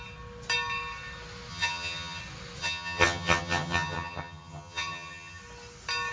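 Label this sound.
locomotive bell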